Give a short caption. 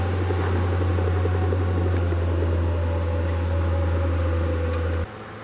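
Diesel engines of tracked excavators and a bulldozer working rubbish in a cutting, running steadily with their pitch rising and falling as they take load.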